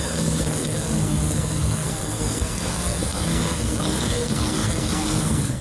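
Electric hand blender running, churning a liquid mixture in a pot: a steady whirring slosh that dips briefly near the end.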